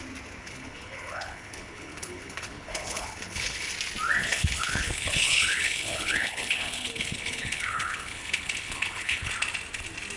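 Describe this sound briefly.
Light crackling and sizzling of beef steaks cooking on a hot tawa.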